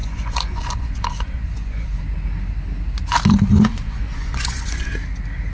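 Close-up eating sounds: a gummy candy stick being bitten and chewed, with scattered wet mouth clicks and a louder cluster of a few sharp bites or smacks a little past halfway.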